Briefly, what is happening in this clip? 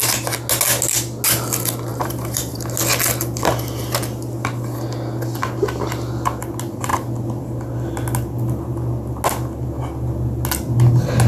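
Fingernails picking, clicking and tapping at a plastic Blu-ray case while working at the sticky seal that keeps it shut.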